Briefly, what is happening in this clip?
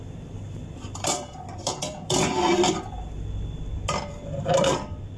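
Spatula scraping and knocking against a speckled stone-coated nonstick frying pan as a soufflé pancake is loosened and turned over.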